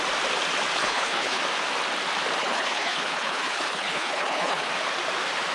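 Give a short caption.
Steady rush of running water, even and unbroken.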